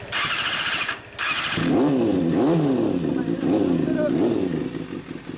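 Suzuki GSX250FX 250 cc inline-four motorcycle engine, heard through its aftermarket exhaust, being started: the starter whirs in two short bursts. The engine catches about one and a half seconds in and is revved in several quick blips, its pitch rising and falling.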